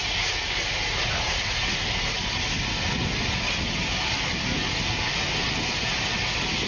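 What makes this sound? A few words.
steam train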